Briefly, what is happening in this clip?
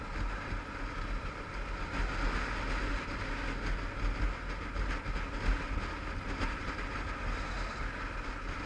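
Yamaha TDM850 parallel-twin motorcycle engine running steadily at road speed while being ridden, with road and wind noise.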